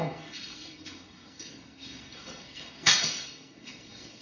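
Metal spoons knocking against ceramic plates and bowls during a meal: two sharp clinks about three seconds apart, one just after the start and one about two and a half seconds in.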